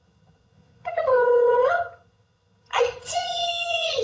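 Amazon parrot giving two long, steady-pitched calls: the first, about a second long, starts about a second in and lifts at its end; the second starts abruptly near the end and is held.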